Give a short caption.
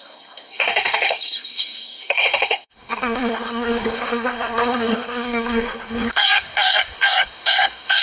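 A string of separate animal sounds: a short low growl.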